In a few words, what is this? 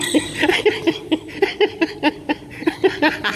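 laughter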